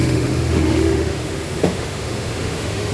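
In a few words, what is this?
vehicle engine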